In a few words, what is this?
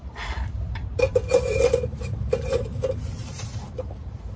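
dog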